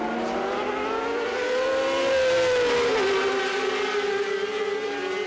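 Racing sport-bike engines at high revs, a steady wailing whine that rises in pitch and grows louder about midway, then drops back as the bikes go by.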